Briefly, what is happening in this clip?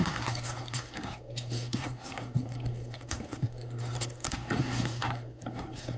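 Paper rustling and crinkling with many small, irregular clicks and ticks as cling rubber stamps are peeled off their sheet and handled against paper sheets.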